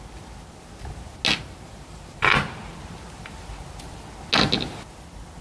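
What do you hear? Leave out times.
Sharp little clicks and clatters of false nail tips being pried off with a wooden cuticle stick and dropping onto a desk.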